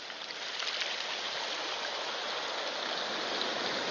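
Steady wash of sea water, small waves lapping, with no distinct events and a slight rise in level.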